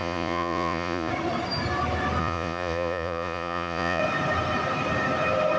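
Sany truck-mounted concrete pump running while its boom is moved: a steady hydraulic whine of several held tones over a low engine rumble, growing a little louder about three seconds in.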